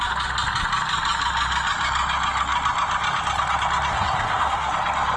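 The small engine of a miniature working-model cement concrete mixer running steadily, driving its gears and drum.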